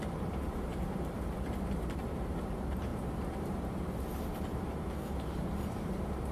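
Steady low rumble and hiss of room noise, with a faint hum and no clear speech.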